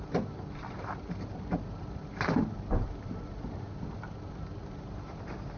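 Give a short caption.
Irregular knocks and clunks of a car wheel being handled on and off its hub during a wheel change.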